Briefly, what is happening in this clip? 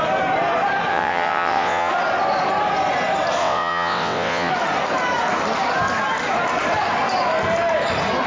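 Basketball being dribbled and bounced on a hardwood gym floor during play, with short sharp clicks through a steady, echoing babble of voices from the benches and crowd.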